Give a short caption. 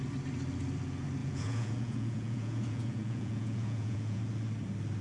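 Tractor engine running steadily as it pulls a manure spreader.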